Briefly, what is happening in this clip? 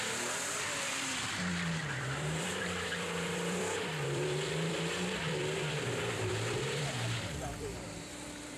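A car accelerating hard past.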